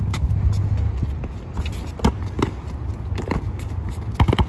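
Basketball bouncing on an outdoor hard court, with scattered footsteps and sneaker scuffs of two players, and a few sharp knocks close together near the end as the ball is shot at the hoop.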